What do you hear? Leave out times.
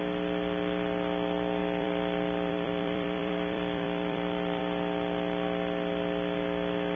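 Steady electrical hum, several level tones over an even hiss, picked up on the nestbox webcam's audio feed. It does not change, and no bird calls are heard.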